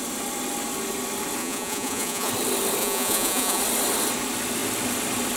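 Milling machine spindle running steadily with a 2.6 mm drill boring a corner hole through a model steam-engine steam chest. A brighter hiss from the cut rises over the motor for a couple of seconds in the middle.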